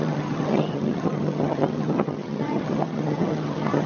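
A tour boat's engine running with a steady low hum under wind buffeting the microphone and water rushing past the hull.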